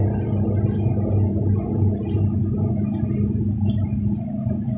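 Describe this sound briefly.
Close-up mouth noises of a person biting into and chewing boiled corn on the cob: small wet clicks and smacks scattered throughout, over a steady low hum.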